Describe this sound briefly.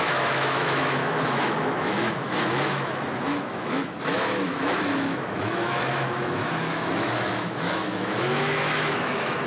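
Monster truck engines revving hard as the trucks race. The pitch rises and falls with the throttle.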